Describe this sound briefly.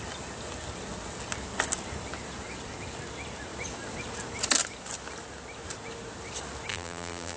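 Honeybee colony humming steadily from an opened hive. Over the hum come a few sharp clicks and scrapes of a metal hive tool working at the wooden hive boxes.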